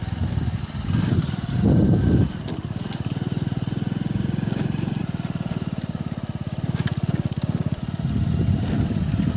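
Small motorcycle engine running steadily as the bike rides along a dirt track, with a brief louder surge about one and a half seconds in.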